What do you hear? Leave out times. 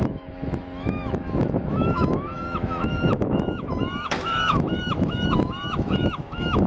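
Gulls calling.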